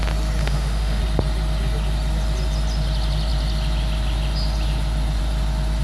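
Hyundai long-reach crawler excavator's diesel engine running steadily, with a single sharp click about a second in.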